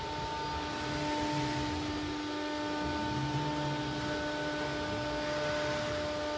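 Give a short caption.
CNC router's spindle running with a steady high whine and its overtones, while the gantry drive motors hum in short repeated runs as the head travels over an empty table, so no cutting is heard.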